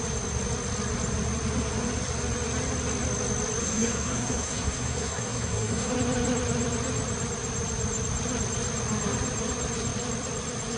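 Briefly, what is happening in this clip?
Honey bees buzzing, a steady hum of wingbeats from many bees at the flowers.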